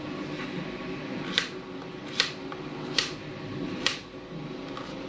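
Kitchen knife slicing a potato on a plastic cutting board: four sharp knocks of the blade on the board, evenly spaced a little under a second apart.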